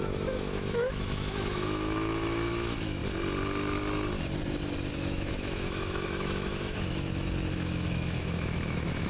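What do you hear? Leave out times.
Motorcycle engine running while riding, heard loudly through its aftermarket racing muffler, its pitch shifting up and down several times with throttle and gear changes.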